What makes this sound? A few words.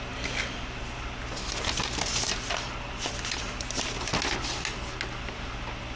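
paper handling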